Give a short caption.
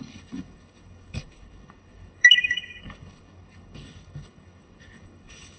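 Light taps and rustles of cut styrene board pieces being handled and slid on a cutting mat, with a single knock.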